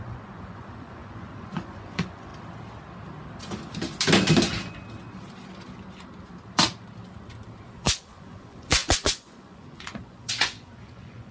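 Electric mosquito racket zapping insects with sharp cracks: a loud one about seven and a half seconds in, three more in quick succession about a second later, and a smaller double crack near the end. Earlier, a short burst of rustling and handling noise.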